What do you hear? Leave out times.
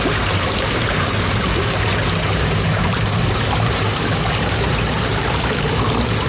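Shallow brook flowing over a sandy, pebbly bed: a steady rush and trickle of running water.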